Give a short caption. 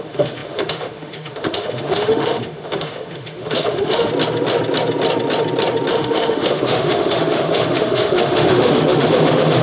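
Brother domestic sewing machine stitching a twin-needle zigzag seam.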